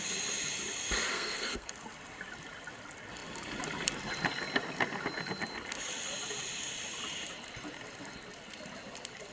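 Scuba diver breathing through a regulator underwater: two hissing bursts of exhaled bubbles about six seconds apart, one at the start and one about six seconds in, with a run of sharp crackling clicks between them.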